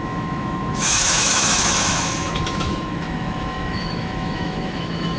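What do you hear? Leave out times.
Stadler RABe 501 Giruno electric train pulling slowly away.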